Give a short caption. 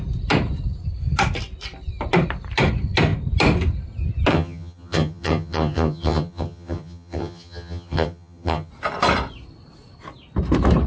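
Repeated sharp blows of a hand tool on the edge of a wooden floorboard, knocking the boards tight together.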